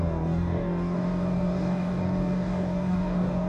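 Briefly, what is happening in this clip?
ATV (quad bike) engine running under the rider, its pitch rising as the throttle opens and falling as it closes.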